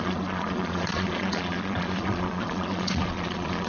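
Crab and vegetables in coconut milk simmering and bubbling in a wok, over a steady low hum. A wooden spatula moving the crabs knocks against the pan twice, about a second in and about three seconds in.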